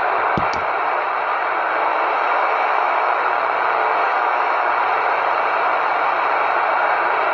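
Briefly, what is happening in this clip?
CB radio receiver hissing with steady band static through its speaker, starting abruptly and holding level.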